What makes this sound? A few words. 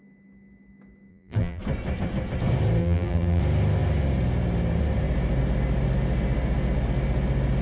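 personal watercraft engine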